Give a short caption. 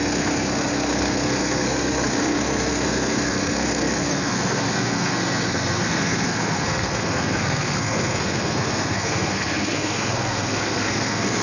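Small single-cylinder engine of a Promyslovik Uragan motorized snow tug (motodog) running steadily while towing loaded sleds over snow.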